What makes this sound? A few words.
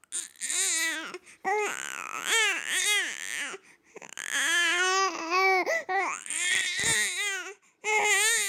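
baby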